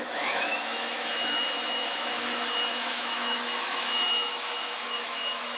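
Electric leaf blower switched on and running at full speed, its motor whine climbing to a steady high pitch within the first half second over a loud, steady rush of air. It is running off a 2000-watt inverter fed by a solar-charged battery bank as a load test.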